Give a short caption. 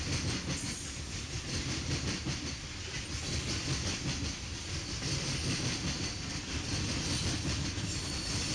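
Freight train's covered hopper cars rolling past close by: a steady, loud rumble and clatter of steel wheels on the rails.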